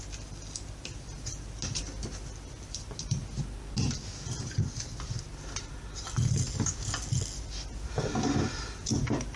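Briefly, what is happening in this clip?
Hands handling a plastic fan base, circuit boards and a mains cable on a silicone work mat.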